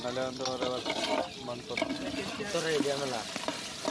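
A steel ladle stirring fish curry in an aluminium pot, with a few sharp metal clinks against the pot, over people talking.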